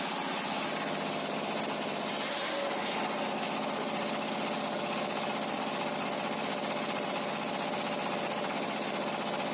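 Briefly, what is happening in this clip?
Single-cylinder diesel engine running steadily, driving a homemade table circular saw.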